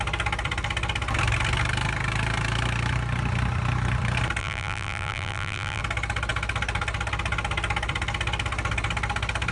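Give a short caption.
Tractor engine running steadily.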